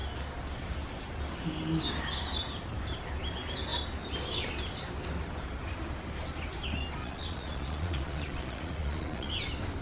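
Small birds chirping in the background: many short, quick chirps scattered throughout. A steady low hum runs underneath.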